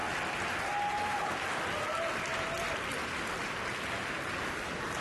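Arena audience applauding, with a couple of short held shouts in the first few seconds.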